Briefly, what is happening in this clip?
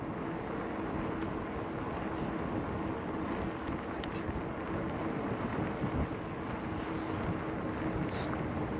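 Steady wind buffeting the microphone over a low rumble.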